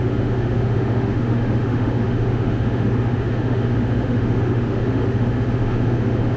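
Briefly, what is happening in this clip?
Steady low mechanical hum with a faint even hiss: an unchanging room drone with no distinct events.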